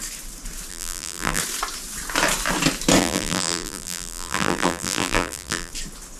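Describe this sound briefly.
Irregular crunching and scraping of boots and climbing gear on snow and rock during a rappel, with sharp clicks and knocks and a few longer scrapes.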